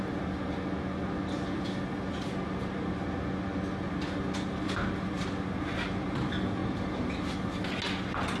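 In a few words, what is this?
kitchen utensils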